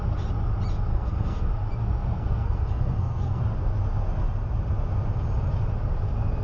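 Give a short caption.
Peterbilt semi truck's diesel engine running steadily while driving, heard from inside the cab as a loud low drone. Frequent short clicks and rattles from the cab as it rides over a rough dirt road.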